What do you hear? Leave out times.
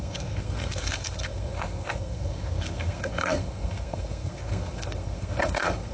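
Small pet rodent digging in shavings bedding in a plastic enclosure: faint scratching and rustling.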